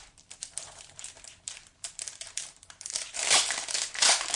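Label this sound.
plastic packaging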